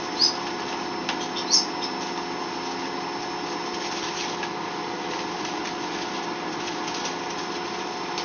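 Aluminium foil crinkling and rustling as hands press and fold pizza dough over it, with soft pats of the dough and two louder sharp crinkles about half a second and one and a half seconds in, over a steady faint hum.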